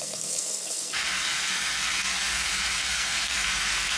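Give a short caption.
Shrimp and squid frying in olive oil with minced garlic in a frying pan, stirred now and then.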